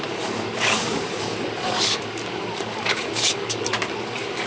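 Stiff brown insulation paper rustling and crackling in several short rushes as it is unrolled and smoothed flat by hand, over a steady low hum.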